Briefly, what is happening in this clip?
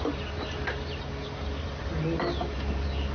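A few light clicks and knocks from hands handling the plastic chassis and pipework of a split air conditioner's opened indoor unit.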